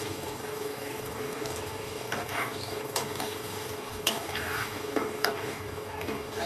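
A spoon stirring and scraping through a sizzling beef masala in a pan as ground roasted coconut paste is mixed in, with a few sharp clinks of the spoon against the pan. A steady low hum runs underneath.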